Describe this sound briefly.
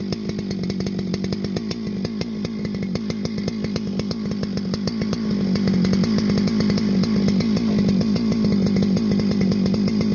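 Ported Husqvarna 395 XP two-stroke chainsaw with advanced ignition timing, idling untouched on the ground while still warming up after a cold start.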